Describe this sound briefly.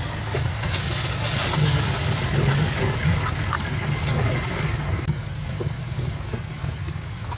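Steady high-pitched insect chorus, unbroken throughout, with scattered light rustles and ticks.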